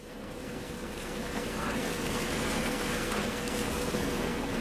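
Small passenger ferry under way: the boat's motor runs at a steady hum, with water rushing along the hull and wind on the microphone.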